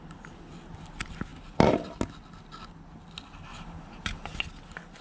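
A GoPro camera being handled and worked into position: scattered light clicks and knocks, the loudest a sharp knock about two seconds in.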